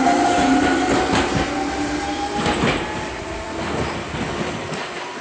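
Meitetsu 1800-series electric train accelerating away from the platform: a motor whine that rises slowly in pitch, with paired clacks of the wheels over rail joints. It fades as the train draws off.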